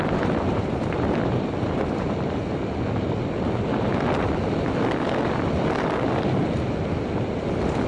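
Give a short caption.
Wind buffeting the microphone of a mountain bike's camera, over the crunch of tyres on a rough dirt and stone track.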